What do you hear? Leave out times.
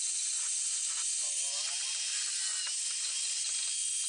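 Electric drill spinning a wire wheel against rusty steel pliers, a steady high scrubbing hiss over the motor's whine, which wavers in pitch as the brush is pressed on: the wheel is stripping the rust off.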